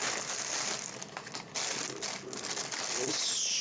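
Irregular crinkling and rustling of new socks' packaging and labels being handled. A falling swish comes near the end.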